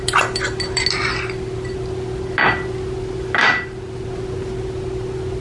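Metal fork tapping and clinking against a plate while spreading butter over fish: several light taps in the first second and a half, then two sharper, ringing clinks about a second apart.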